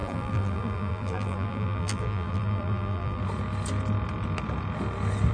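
Boat engine idling with a low, steady drone, with a few faint clicks over it.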